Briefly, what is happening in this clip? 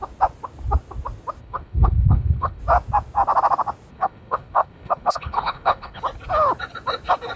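Chukar partridge calling.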